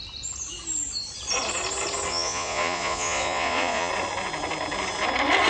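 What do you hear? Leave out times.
Birds chirping.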